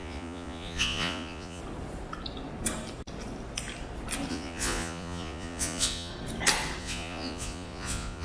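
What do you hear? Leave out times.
Close-up eating sounds: irregular wet smacks and clicks of chewing.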